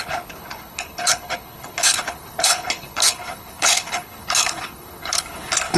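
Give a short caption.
Hand ratchet wrench clicking in short strokes while turning exhaust header bolts.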